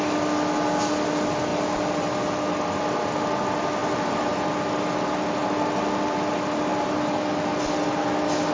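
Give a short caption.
EVA sheet extrusion line running: a steady machine hum with one strong steady tone and fainter tones above it, with occasional faint ticks.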